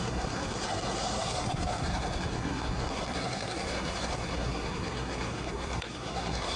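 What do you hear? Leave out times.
Electric motor and gearbox of a small RC crawler whining steadily as it drives, the pitch jumping abruptly several times.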